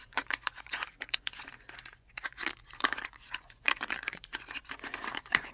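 Small cardboard Milk Duds candy box handled in the fingers, giving quiet, irregular scratchy clicks and crinkles.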